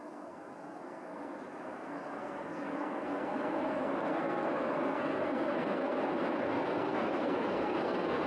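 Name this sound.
train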